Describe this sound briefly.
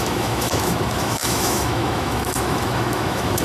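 Metal staples being pulled out of a cardboard box.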